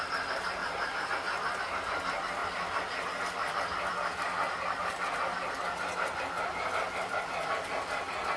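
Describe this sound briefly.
Tinplate toy electric trains running on the layout track: a steady motor whine with an even low hum underneath.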